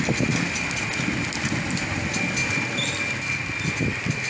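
Small long-tail boat engine idling with an uneven low chugging, and a steady high-pitched whine above it. A single knock comes near the end.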